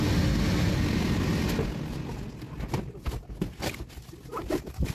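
Electric bouncy castle blower running with a loud steady rush, which falls away about two seconds in as the castle is being packed away; after that come irregular knocks and clicks of handling.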